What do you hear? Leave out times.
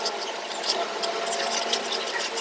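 Wooden spatula stirring coconut cream and brown sugar in a nonstick pan: scraping on the pan and sloshing of the liquid, with many small ticks over a steady hiss. The mixture is being cooked down into a caramel topping.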